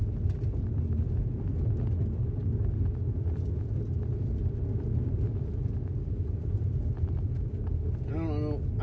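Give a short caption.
Steady low rumble of road noise inside a car cabin as it drives over a gravel road, the tyres and a stiff sports suspension carrying the roughness of the surface into the car.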